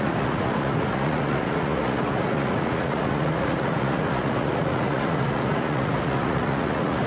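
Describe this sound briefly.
Steady, even drone of an idling diesel locomotive, with no change in pitch or level.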